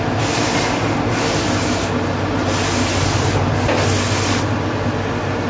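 Polystyrene foam box being turned and slid by hand on a metal tabletop: three stretches of scraping hiss, with a sharp knock just before the four-second mark.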